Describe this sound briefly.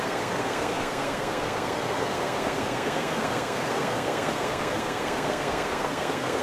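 Rushing mountain stream.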